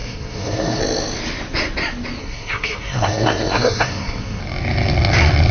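A man snoring while asleep: two long, rough snores, the second and louder one near the end.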